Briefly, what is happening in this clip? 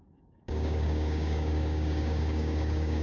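Fishing boat's engine running steadily under way, a loud low hum with several steady tones and water rushing past the hull.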